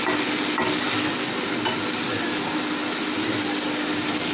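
Stuffed brinjals and tomatoes sizzling in mustard oil in a kadhai on high flame, stirred with a spatula. Two sharp taps of the spatula on the pan come within the first second.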